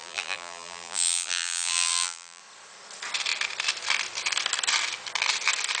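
Pneumatic-hydraulic spin-pull rivnut tool cycling: a click, a burst of air hiss about a second in, then a run of rapid clicking for about three and a half seconds as the air motor spins the threaded mandrel.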